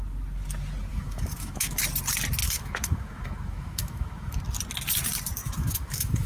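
A run of irregular clicks and rattles starting about one and a half seconds in, over a steady low hum.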